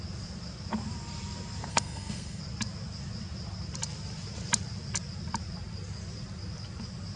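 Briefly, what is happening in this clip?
A steady, high-pitched insect chorus with a fast, even pulse, over a low steady rumble.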